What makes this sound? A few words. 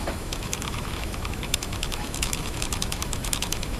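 makeup brush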